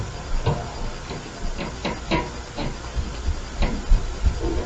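Irregular thuds and knocks from the apartment upstairs, heard through the ceiling: footsteps and bumps of neighbours walking and stomping, coming about every half second with uneven gaps.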